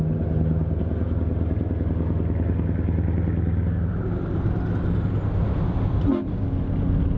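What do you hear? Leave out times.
Scania V8 truck engine running loud alongside at motorway speed, a steady low drone whose pitch shifts a few times.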